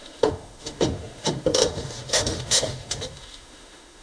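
Light metallic clicks and knocks of parts being handled in a gas oven's burner compartment: about seven irregular clicks over three seconds, dying away near the end.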